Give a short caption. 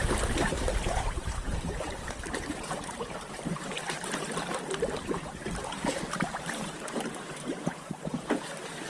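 Sea water sloshing and splashing against the stern of a small boat, with gusts of wind buffeting the microphone.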